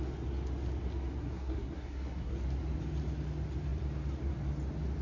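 Road vehicle running with a steady low rumble; a steady low hum joins about three seconds in.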